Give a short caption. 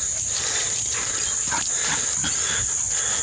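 Crickets chirring steadily and high-pitched, with irregular soft thuds and rustles of footsteps as a dog runs past close by on grass and concrete.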